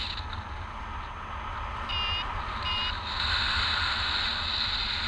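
Steady wind rush on the microphone of a camera carried in paragliding flight, with two short warbling beeps a little before halfway.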